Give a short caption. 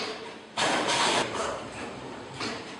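Automatic wire stripping, twisting and soldering machine running through its working cycle: each cycle starts suddenly and loudly.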